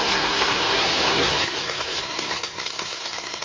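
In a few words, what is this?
firework fountain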